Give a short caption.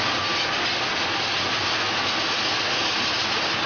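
Paris Métro train running at speed, a loud steady rushing noise heard from on top of the carriage.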